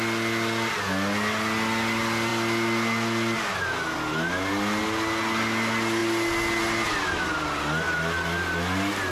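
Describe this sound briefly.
Gas leaf blower running hard with a high fan whine.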